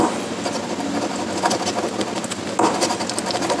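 A coin faintly scraping the coating off a scratch-off lottery ticket, with two sharp ticks, one just after the start and one near three seconds in.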